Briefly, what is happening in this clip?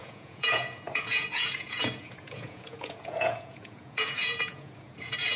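Metal ladle stirring minced meat and peas in watery gravy, scraping and clanking against the inside of a metal pot in repeated strokes, each clank ringing briefly.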